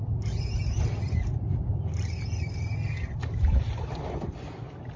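Spinning reel cranked while reeling in a hooked fish: a faint whir comes and goes over a steady low rumble, and there is a single thump about three and a half seconds in.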